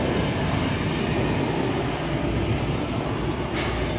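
Steady background hiss and low rumble, with a short sharp tick near the end.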